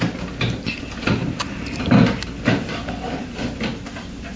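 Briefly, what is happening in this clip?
A dog biting, nosing and pawing at a chunk of ice in snow: scattered faint clicks and scrapes.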